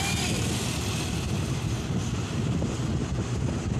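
Steady rush of wind and road noise from a moving vehicle, heard from inside while filming out of the side window, with wind buffeting the microphone.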